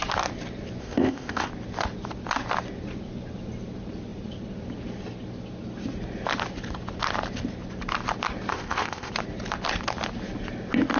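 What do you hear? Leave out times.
Layers of a plastic Rubik's Cube being twisted by hand: quick runs of clicking, scraping turns.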